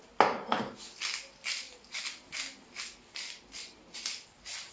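A hand-twisted salt and pepper grinder being turned over raw chicken, a gritty grinding stroke about three times a second. One louder knock about half a second in.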